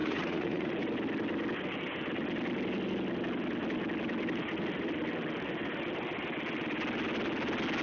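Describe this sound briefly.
Harley-Davidson Night Train's V-twin engine running steadily at low speed while the bike rolls through traffic, heard through a phone's microphone.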